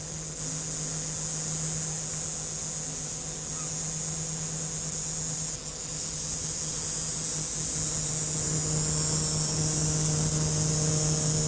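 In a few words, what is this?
insects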